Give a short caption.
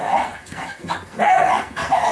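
Two border terriers play-fighting, barking and yapping at each other in repeated irregular bursts.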